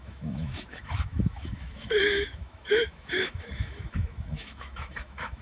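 A dog making short whimpering calls, one longer call about one and a half seconds in followed by two brief ones, over a low rumbling noise.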